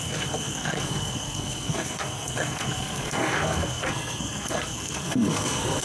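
Wood fire crackling and popping in an open-doored wood stove, with scattered sharp snaps over a low hiss. A brief low voice-like sound comes near the end.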